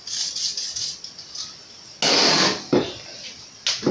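Brunox aerosol oil sprayed onto a brass gun part: a short soft hiss, then a louder half-second rush about two seconds in, followed by two light knocks.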